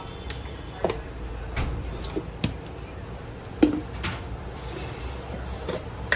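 A spoon tapping and clinking against spice containers and a bowl while spices are measured out: a handful of short, scattered knocks, the loudest about four seconds in.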